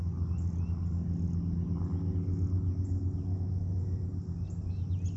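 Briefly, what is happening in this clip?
Outdoor ambience.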